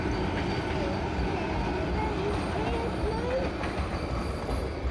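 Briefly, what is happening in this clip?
Vande Bharat Express electric multiple-unit train passing close by.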